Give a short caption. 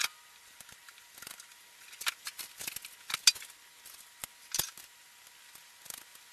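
Sped-up clinks, clicks and rattles of sheet-metal cabinet panels and small hardware being handled during assembly of a Central Pneumatic blast cabinet, coming in several louder bursts of clatter, over a faint steady hum.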